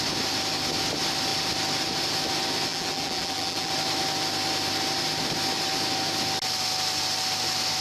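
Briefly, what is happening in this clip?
Boat engines running at speed on open water, a steady drone under the rush of wind and water.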